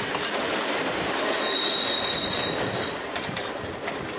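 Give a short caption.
Kuranda Railway passenger train running over the track, heard from an open carriage window as a steady rolling rumble.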